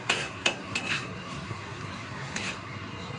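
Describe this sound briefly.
Water spinach sizzling steadily in a hot wok, with irregular clanks and scrapes as a metal spatula and ladle toss the greens against the wok.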